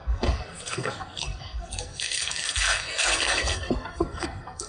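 A Prizm Draft baseball card pack wrapper being torn open and crinkled, a dense burst of tearing and crackling in the middle, with light clicks and rustles of cards being handled around it.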